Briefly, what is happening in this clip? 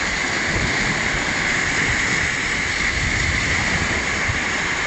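Small waves breaking and washing up a sandy beach, a steady surf hiss, with wind rumbling on the microphone.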